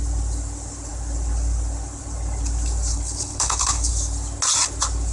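Knife blade cutting through a bar of soap: a few short crisp snaps a little over halfway through, then a louder cluster of them about a second later, over a steady low hum.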